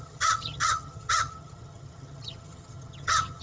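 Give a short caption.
A crow cawing in runs of three to six short caws, again and again.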